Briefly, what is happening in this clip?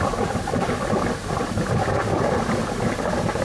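Boat engine idling on the water: a faint, uneven low burble.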